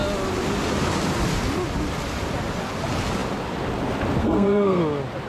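Steady rush of whitewater on river rapids, with wind noise on the microphone.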